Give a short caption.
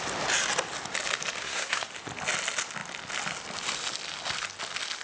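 Plastic packaging crinkling and a cardboard toy box being handled as it is opened: an irregular run of small crackles and rustles.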